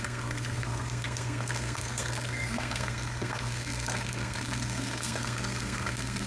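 Eggs frying in a hot skillet, a steady sizzle with scattered small pops and crackles.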